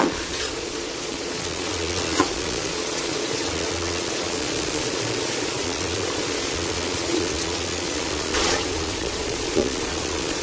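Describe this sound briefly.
Steady rain falling, with scattered short knocks and scrapes from hand-making concrete blocks in a metal mold.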